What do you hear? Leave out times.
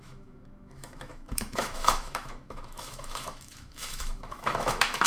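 An Upper Deck Allure hockey card box being opened and its foil packs torn open: irregular tearing and crinkling of wrappers, with short clicks and taps of cards and cardboard handled on the counter.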